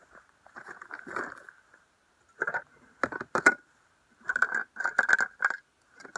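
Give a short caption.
Cookware being handled in a plastic storage bin: frying pans, a glass lid and plates knocking, clinking and scraping against each other in an uneven run of clatter.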